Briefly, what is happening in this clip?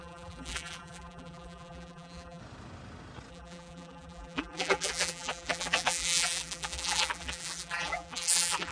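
A car tyre rolling slowly over small objects and crushing them, with a car engine running quietly underneath.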